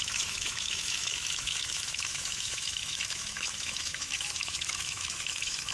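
Whole catfish frying in hot oil in a steel wok, sizzling with fine crackles and spatters. The sizzle is loudest at the start, then settles to a steady level.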